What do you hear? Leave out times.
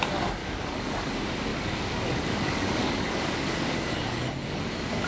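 Steady rumble of a San Francisco cable car rolling on its rails as it moves away downhill, mixed with cars driving over the tracks.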